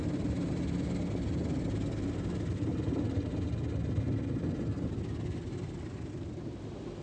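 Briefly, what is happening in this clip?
AVW tunnel car wash equipment heard from inside the car: a steady rumble of machinery with water spraying and sheeting over the car's glass and body.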